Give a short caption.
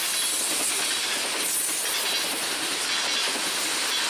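Mixed freight train cars rolling past on the rails: a steady rush of wheel-on-rail noise with faint, irregular clicks over the rail joints.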